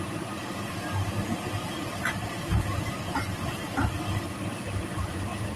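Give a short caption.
Sliced garlic frying in a pan and being stirred with a wooden spatula: scattered clicks and knocks of the spatula against the pan over a steady low hiss.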